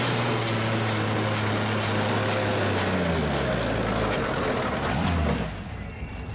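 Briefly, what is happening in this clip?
Antique farm tractor engine running hard under load while pulling a weight-transfer sled, steady in pitch.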